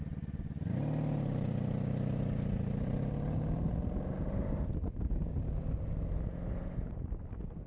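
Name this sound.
motorcycle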